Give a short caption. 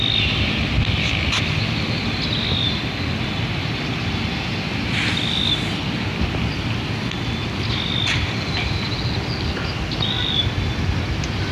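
Outdoor ambience.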